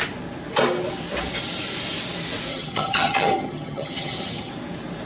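Off-camera kitchen work: a sharp clack about half a second in, then a spraying hiss that comes and goes, with a few short clinks and knocks near the middle.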